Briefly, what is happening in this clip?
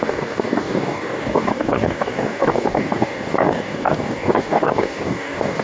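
A bicycle rattling and knocking over a rough surface.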